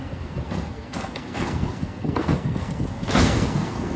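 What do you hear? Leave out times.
CNG-powered Autocar side-load garbage truck working the curb: its engine revs up and down as the automated arm lifts and dumps a cart.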